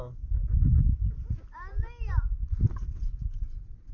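Goat bleating: two quavering bleats, a short one at the start and a longer one about two seconds in.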